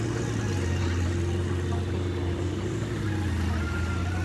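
A car engine running steadily with a low, even hum.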